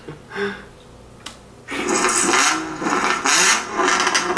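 Straight-piped Nissan VQ35DE 3.5-litre V6 exhaust revving, heard through a laptop speaker: a harsh, horrible rasp. It starts about two seconds in.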